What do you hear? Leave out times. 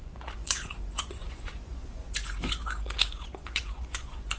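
Close-miked eating of budae jjigae (Korean army stew).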